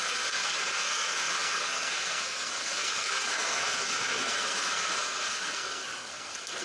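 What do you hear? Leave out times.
Small ocean waves washing against shoreline rocks.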